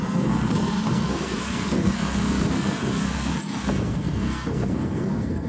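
Motorcycle engine running at a steady pace, heard from the pillion seat, with road and wind noise.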